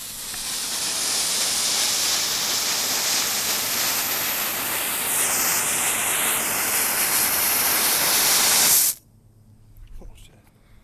Firework Fuse
A fuse lit but not attached to anything in particular. Useful in tandem with other samples. Recorded using a Tascam DR-05x.